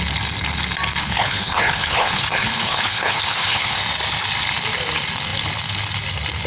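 Curry leaves and whole spices (mustard seeds, cumin, pepper) sizzling in hot oil in a kadai, a steady hiss of frying. A run of short clicks and crackles comes between about one and three and a half seconds in.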